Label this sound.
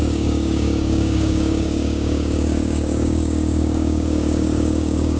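ATV engine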